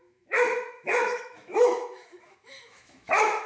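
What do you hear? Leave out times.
A dog barking.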